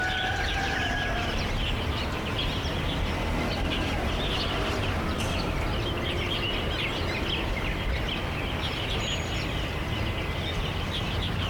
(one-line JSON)
{"title": "雲林縣水林鄉蕃薯村 - Penthouse platform", "date": "2014-02-01 07:32:00", "description": "On the Penthouse platform, Neighbor's voice, Birdsong sound, Chicken sounds, The sound of firecrackers, Motorcycle sound, Zoom H6 M/S", "latitude": "23.54", "longitude": "120.22", "timezone": "Asia/Taipei"}